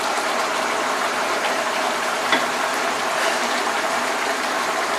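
Thick fish-and-potato curry boiling in a pan on the gas, a steady bubbling hiss with a few faint pops; this is the last minute-long boil of the dish after the ghee goes in.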